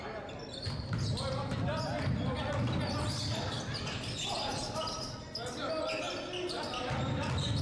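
A basketball being dribbled and passed on a hardwood gym floor, with indistinct voices of players and onlookers in the gym.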